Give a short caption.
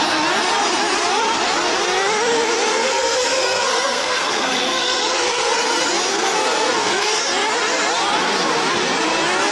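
Several 1/8-scale RC off-road buggies' small nitro engines revving hard, their many overlapping high-pitched whines rising and falling continuously as the cars accelerate and brake around the track.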